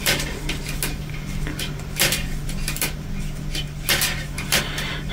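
Metal knitting needles clicking faintly and irregularly, a few light clicks a second or so apart, as purl stitches are worked in yarn.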